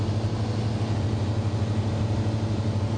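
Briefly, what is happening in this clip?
Cessna 172's piston engine and propeller running steadily in cruise flight, heard from inside the cabin as a constant low drone.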